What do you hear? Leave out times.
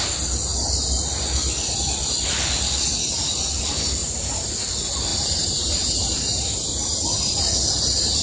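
Steady high-pitched insect chorus over a low outdoor rumble.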